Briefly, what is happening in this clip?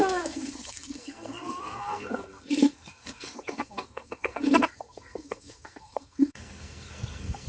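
Domestic chickens calling.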